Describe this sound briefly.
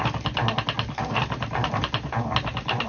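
Wooden treadle spinning wheel running, its moving parts giving a rapid, busy run of small clicks and knocks over a low pulsing rumble.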